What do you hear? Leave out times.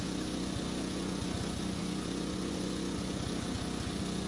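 Small engine of an open-frame portable generator fitted with a Thunderstorm generator, running steadily under the load of a fan heater.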